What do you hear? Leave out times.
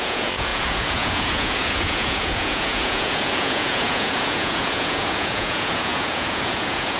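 Waterfall: a steady, even rush of water pouring down into the pool at its foot.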